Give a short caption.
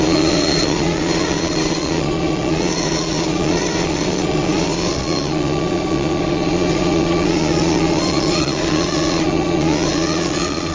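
Air scribe buzzing steadily as its tip chips chalk matrix away from an ammonite fossil, its pitch wavering a little as it bites into the stone.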